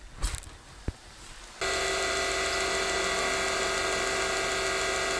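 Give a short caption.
Small metal clicks as a carbide drill bit is fitted into the collet of a watchmaker's lathe.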